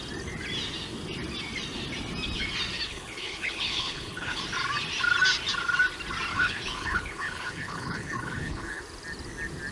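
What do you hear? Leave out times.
Night-time wild animal calls.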